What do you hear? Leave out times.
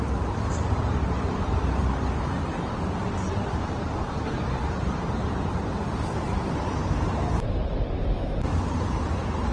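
City street traffic noise, steady.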